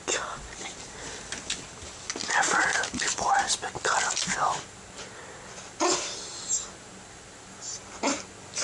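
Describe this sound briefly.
A puppy gnawing a rawhide bone.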